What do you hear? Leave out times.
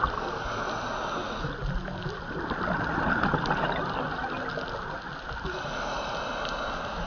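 Scuba diver breathing through a regulator underwater: a short hissing inhale.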